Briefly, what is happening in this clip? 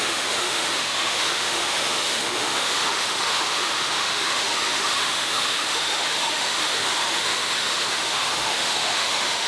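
Pond water gushing at full pressure out of an open bottom-drain purge pipe onto a concrete floor, a loud, steady rush. The ball valve is off the line, so nothing holds back the flow from the main pond.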